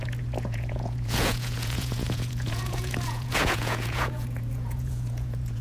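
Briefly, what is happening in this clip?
Small dog chewing a crunchy treat off a carpet.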